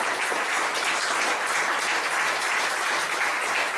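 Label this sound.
audience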